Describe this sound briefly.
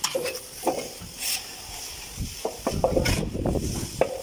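Long straightedge rule scraping and dragging over wet cement-sand wall plaster as it is screeded level, with a few light knocks.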